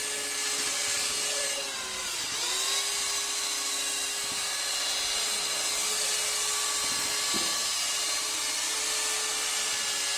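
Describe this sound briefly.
Electric drill fitted with a paddle mixer, running steadily as it churns a bucket of wet plaster mix.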